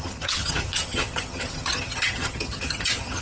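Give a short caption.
Close-miked chewing of seafood bulgogi and kimchi: a steady run of small wet clicks and smacks from two people eating, over a low steady hum.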